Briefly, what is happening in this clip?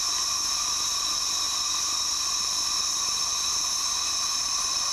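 Steam whistles on a manifold rig blowing on live steam. A high-pitched whistle sounds steadily.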